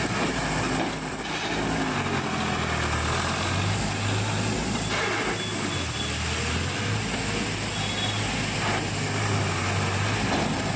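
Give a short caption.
Eicher 551 tractor's three-cylinder diesel engine working hard under load while its rear rotavator churns dry soil. The low engine note rises and falls over and over as the load changes.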